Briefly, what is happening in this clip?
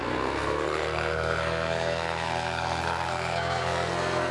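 Paramotor trike engine and propeller running at high power, its pitch sweeping down and back up as it passes.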